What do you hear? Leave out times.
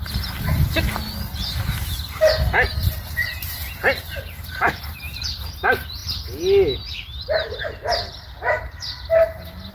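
Scattered short animal calls and a man's voice now and then, over sharp clicks and knocks and a low steady background rumble.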